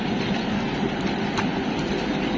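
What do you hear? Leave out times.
Steady background rumble, with a few faint taps of footsteps on stone stairs.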